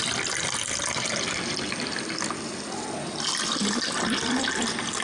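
Mint-ginger-lemon juice poured in a stream from a steel bowl into a glass of ice cubes, splashing as it fills. The pour thins briefly about two and a half seconds in, then starts again into a second glass.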